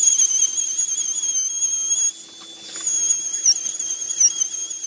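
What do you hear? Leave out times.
Milwaukee cordless palm router running at high speed as its bit cuts a recess into hard structural timber. Its high whine wavers and dips under load.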